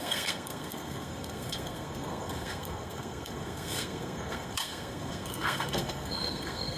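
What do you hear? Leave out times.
Scattered clinks and knocks of a steel spatula against steel plates as pulao rice is served, over a steady background hiss.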